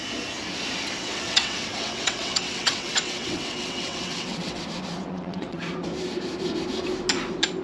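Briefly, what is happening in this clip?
Scotch-Brite pad rubbing back and forth over a welded metal panel: steady scratchy strokes with small ticks.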